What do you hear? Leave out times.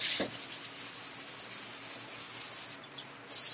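Sandpaper on a hand sanding block rasping back and forth in quick, short strokes across the primed steel door of a 1951 Vendo 39 Coke machine, during final block-sanding before paint.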